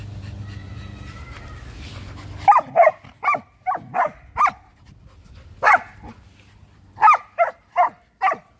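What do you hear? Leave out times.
Short, sharp dog barks in quick runs of two to five, from a Samoyed and a Keeshond in rough play.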